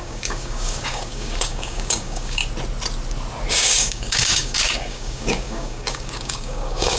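Eating sounds: chopsticks and a spoon clicking against plastic and paper food containers, light chewing, and a short slurp about three and a half seconds in.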